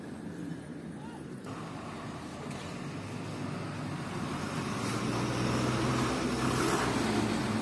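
Truck engine running with road noise; it grows louder about halfway through and stays loud.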